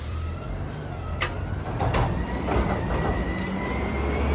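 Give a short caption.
Autocar Xpeditor front-load garbage truck idling while trash cans are emptied into its carry can, with several sharp bangs of cans against the metal bin.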